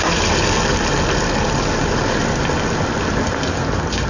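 Water hissing and bubbling in a hot pot of butter-fried rice and onions right after it was poured in, the sizzle slowly dying down. There is one small knock about a quarter second in.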